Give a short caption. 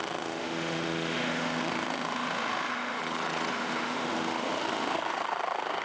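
Medical helicopter running loud and close, its turbine and rotor making a steady noise with an engine drone under it, as it lifts off from the snow.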